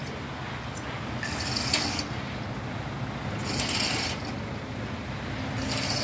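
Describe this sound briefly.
Manual chain hoist (chain block) being worked by its hand chain.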